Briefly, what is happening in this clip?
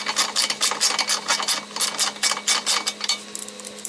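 Hand socket ratchet clicking in quick runs as a bolt is run in on a car's front subframe and control arm.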